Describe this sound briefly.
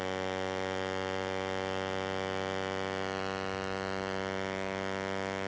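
Suzuki GSX-R150's single-cylinder four-stroke engine held at steady high revs at top speed, one constant pitched drone with wind noise at speed.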